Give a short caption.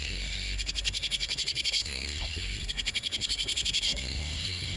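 Cicadas singing.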